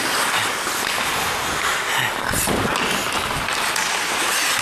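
Ice hockey skates scraping and carving on the ice, with several sharp clacks of sticks and puck.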